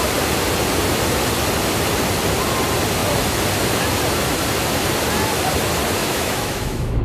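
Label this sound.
car interior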